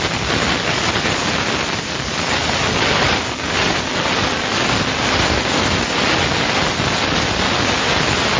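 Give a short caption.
Pressure washer jet spraying wet concrete: a steady hiss of high-pressure water striking the deck's surface.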